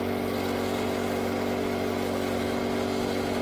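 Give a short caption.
Engine of a Frontier portable bandsaw mill running steadily.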